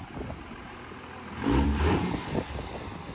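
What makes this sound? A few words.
diesel truck engine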